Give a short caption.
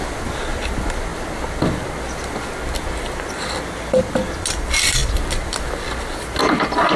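Scattered metallic clinks, taps and scrapes from hand tools working on a solar panel's ground mount.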